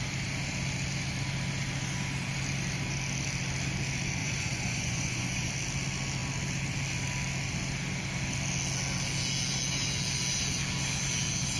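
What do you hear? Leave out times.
Ferry's diesel engines running steadily at the quay, a constant low drone heard from the deck while the funnel gives off dark exhaust smoke.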